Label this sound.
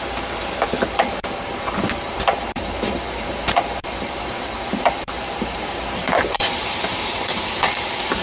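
clicks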